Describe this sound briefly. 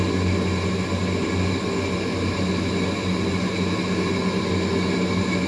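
Steady mechanical hum.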